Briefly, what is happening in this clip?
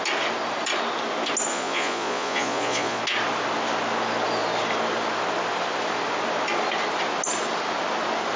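Boudin burgers sizzling on a kettle grill in a steady hiss. Metal tongs click sharply against the grate and plate a dozen or so times as the patties are lifted off.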